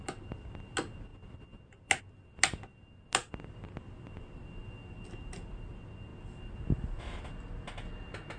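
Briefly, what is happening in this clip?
Sharp mechanical clicks from a custom computer power-up panel: toggle switches with flip-up red safety covers, a key switch and a push button being worked one after another.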